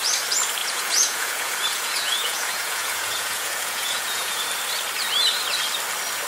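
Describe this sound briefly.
Small birds chirping and calling.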